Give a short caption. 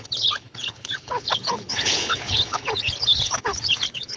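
A flock of young grey francolins (teetar) keeps up a constant stream of short, high chirping calls as they feed, over a faint low steady hum.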